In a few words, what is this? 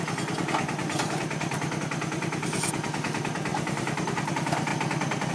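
tractor engine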